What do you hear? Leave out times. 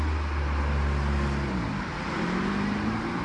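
Steady road traffic on a wet boulevard: tyres hissing on the rain-wet road and car engines humming as vehicles pass, swelling and fading.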